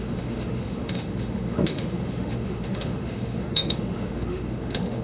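Sharp metallic clinks about once a second as a wrench hand-cranks the table feed screw of a milling machine geared to a dividing head for helical milling, over a steady low hum.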